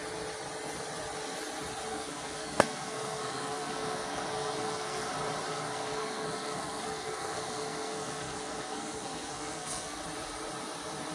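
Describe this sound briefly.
MultiPro MMAG 600 G-TY inverter welding machine switched on and idling, its cooling fan running with a steady hum and a constant tone.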